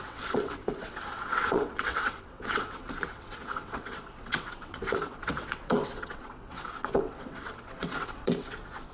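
Wooden spoon stirring and folding crushed Oreo cookies into a thick cream mixture in a glass bowl: soft wet scraping, with irregular light knocks of the spoon against the glass about once a second.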